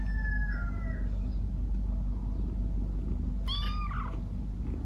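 Month-old kitten meowing: a high, drawn-out meow that trails off about a second in, then one short mew nearly four seconds in.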